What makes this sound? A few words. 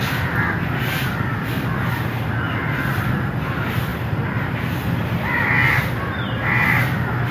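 crow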